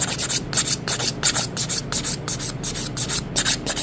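A 180-grit hand nail file rasping back and forth over an acrylic nail, in quick even strokes about three a second.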